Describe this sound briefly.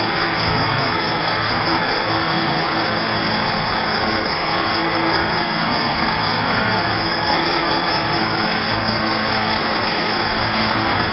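Crickets chirping steadily and faintly in a continuous high trill over a low hiss.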